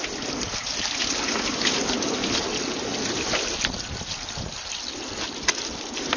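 Water trickling from a hose onto a large fish on the table, with small clicks and scrapes as a knife cuts along the fish.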